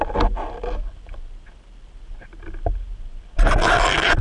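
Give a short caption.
Underwater speargun being fired at a target: a few scattered clicks and knocks.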